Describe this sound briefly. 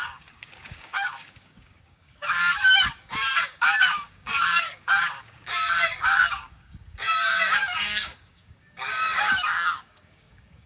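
White domestic geese honking.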